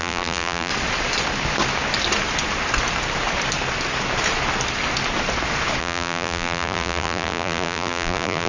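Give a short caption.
Steady light rain with scattered sharp drops tapping on an umbrella.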